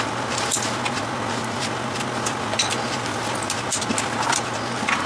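Adhesive tape being peeled up by hand inside an opened LCD TV: scattered small clicks and crackles at irregular intervals.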